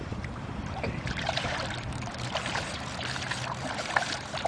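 Hooked peacock bass thrashing at the surface close to the bank: irregular small splashes of water over a steady low rumble.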